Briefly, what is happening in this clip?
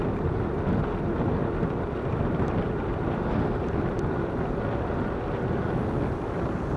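Steady wind buffeting on the microphone of a camera moving along a city street, over a low rumble of road and traffic noise.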